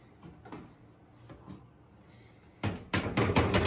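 Painted plywood hatch panel being handled and fitted into its recessed opening: a couple of light knocks, then a loud burst of rapid wooden knocking and clattering near the end.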